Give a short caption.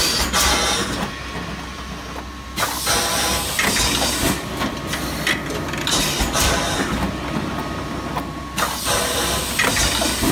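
Wide-mouth plastic jar blow molding machine running.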